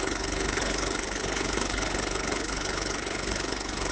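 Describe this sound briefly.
A steady, unchanging mechanical drone with several held tones.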